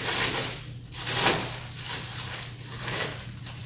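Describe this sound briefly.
Plastic bubble wrap rustling and crinkling in uneven bursts as it is pulled off a drum pad.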